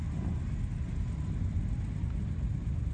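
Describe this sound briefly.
Many motorcycle engines idling together, a steady low rumble with no single engine standing out.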